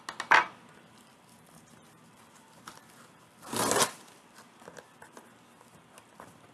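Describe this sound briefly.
A cardboard shipping box being opened by hand: a scattered series of short rips and scrapes of packing tape and cardboard, about seven in all.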